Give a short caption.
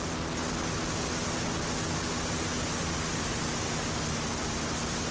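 SeaRey amphibian's engine and propeller running at a steady drone in low flight, under a loud, even rush of air noise.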